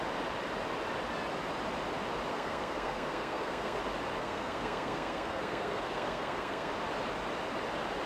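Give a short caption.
Steady, even rushing noise with no distinct sounds standing out.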